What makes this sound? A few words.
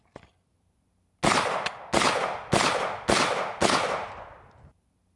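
rifle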